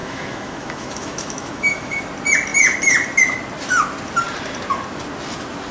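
Puppy whining and yipping in a run of about eight short, high squeaks over roughly three seconds, starting about one and a half seconds in; most of the squeaks fall in pitch, and the last few are lower.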